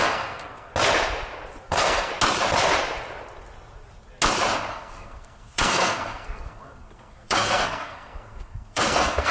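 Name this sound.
pistol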